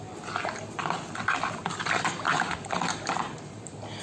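A metal spoon stirring a watery mix of mango pulp and chopped onion in a plastic bowl, with irregular light clicks and taps of the spoon against the bowl, several a second.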